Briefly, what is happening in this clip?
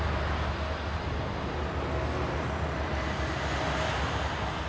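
Airbus A380-841's four Rolls-Royce Trent 970 turbofans running at taxi power as the airliner turns onto the runway: a loud, steady jet rumble.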